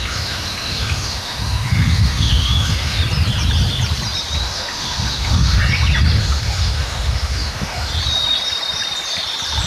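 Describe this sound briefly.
Birds chirping over the steady rush of a shallow, rocky stream, with low rumbles that come and go.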